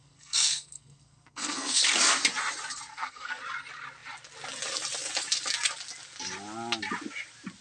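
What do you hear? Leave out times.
Hot oil sizzling in a wok as macaroni chicharon pellets deep-fry, rising in loud bursts of hiss at intervals.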